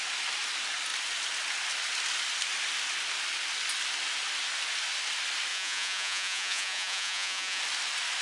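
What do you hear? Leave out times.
Steady rain falling, an even soft hiss with a faint drop-like tick now and then.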